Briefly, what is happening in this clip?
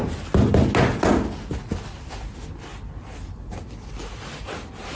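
Handling of a pair of fur boots.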